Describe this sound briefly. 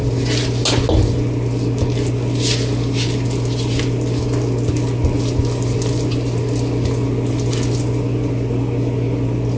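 A spatula stirring thick, freshly gelled hot process soap in a stainless steel pot as baking soda is worked in, with soft scraping ticks and three sharp knocks against the pot.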